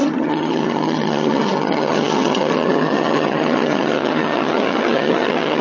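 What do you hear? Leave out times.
A motorbike riding down a street, heard from the rider's seat: wind and road noise that grow steadily louder as it picks up speed.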